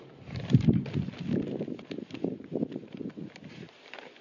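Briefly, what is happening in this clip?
Plastic sack of mulch crinkling and crackling as it is cut open with scissors and handled, with rustling as handfuls of the mulch are scooped out and spread over the soil in a planter.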